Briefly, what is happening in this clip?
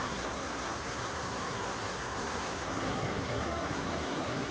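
River rapids and a small waterfall rushing over flat rock.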